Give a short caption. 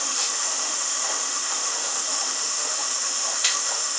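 Shopsmith 520 lathe running while a hand-held turning tool cuts a spinning wooden spindle: a loud, rough scraping with short breaks where the tool is lifted off.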